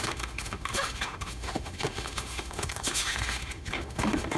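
Paper and thin cardboard rustling and sliding as the black card document folder from a MacBook Air box is opened and the paper starter guide pulled out, with scattered small taps and scrapes that come thicker near the end.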